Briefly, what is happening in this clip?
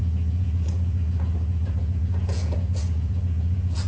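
A steady low machine hum runs unbroken, with a few short sharp clicks and knocks from hand work on the car's door fittings at scattered moments.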